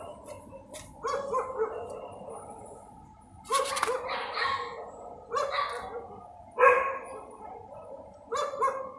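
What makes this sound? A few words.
dog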